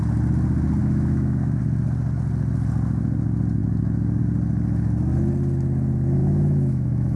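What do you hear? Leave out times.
Range Rover P38's engine revving hard under load as it pulls through deep mud, the revs rising and falling again and again.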